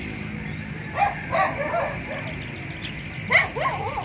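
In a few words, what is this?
animal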